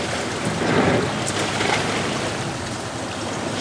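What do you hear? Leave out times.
Sea water washing against a fishing boat's hull, with wind on the microphone.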